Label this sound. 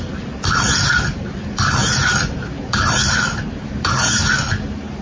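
knife sharpener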